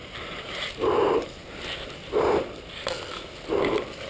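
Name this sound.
breathing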